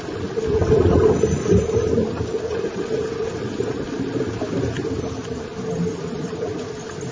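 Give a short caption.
Muffled underwater noise from a scuba dive, recorded with the camera under water.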